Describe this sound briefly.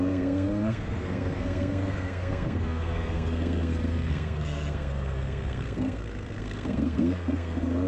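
Off-road dirt bike engines running on a trail, revving up and down again and again with the throttle.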